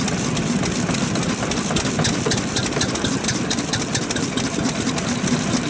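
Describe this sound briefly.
Old Nagase single-cylinder diesel stationary farm engine running steadily with a rapid, even knocking beat, soon after being started.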